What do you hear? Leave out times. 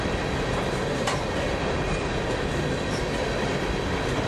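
Freight train of covered hopper cars rolling past at a steady speed, a continuous rumble of steel wheels on rail.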